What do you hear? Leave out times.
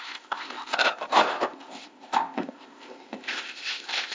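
Hands handling a small cardboard box and a bubble-wrapped motor.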